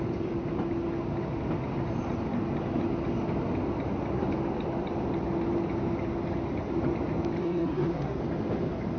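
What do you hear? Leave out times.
Railway carriage running along the track, heard from on board at an open window: a steady rumble of wheels on rail.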